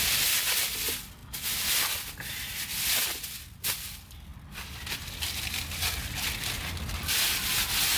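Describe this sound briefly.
Plastic trash bags rustling and crinkling as they are pulled over and tucked around car seats, coming and going unevenly with short lulls.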